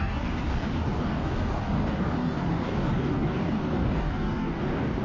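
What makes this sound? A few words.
farm machinery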